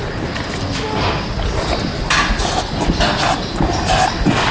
Eine Kuh leckt Mineralsalz aus einem Eimer.
A cow licks mineral salt from a bucket.